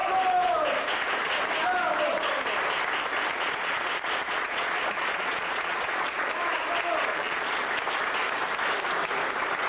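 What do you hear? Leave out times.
Audience applauding steadily.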